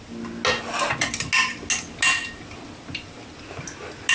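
Metal teaspoon clinking against a small glass bowl while stirring fresh brewer's yeast into warm water to dissolve it: a quick run of ringing clinks in the first couple of seconds, then one more near the end.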